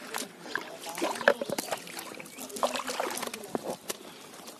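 Wet fish and a nylon cast net being handled: rustling of the mesh with scattered sharp slaps and clicks, the sharpest about one and a half seconds in.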